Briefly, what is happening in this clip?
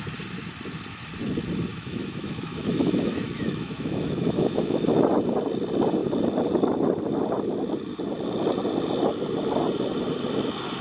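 Kubota M6040SU tractor's diesel engine running under load while it pulls a rotary cultivator through dry soil.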